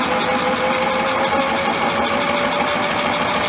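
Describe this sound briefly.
Motor and drum of a modified toy washing machine running with one item sloshing in the water, its pitch wavering up and down.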